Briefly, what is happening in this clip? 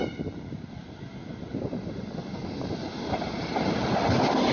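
PESA electric push-pull train of double-deck coaches.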